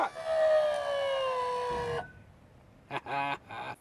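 RV hydraulic leveling-jack pump whining as the rear jacks ground and take the weight, its pitch sinking slowly under the load, then cutting off about two seconds in. A few short clicks follow.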